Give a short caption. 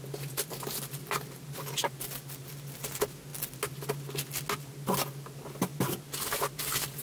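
Plastic-wrapped bundles of washi tape rolls being handled and set down on a wooden table: irregular crinkles of plastic wrap and light knocks.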